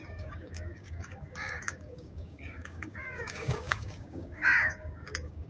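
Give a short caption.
House crows feeding as a flock, cawing now and then.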